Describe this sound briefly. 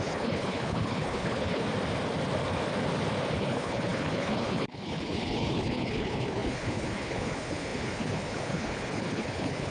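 Muddy floodwater rushing and churning in a steady noise, pouring through breached field embankments and over stones. Its texture changes abruptly a few times, with two short dropouts.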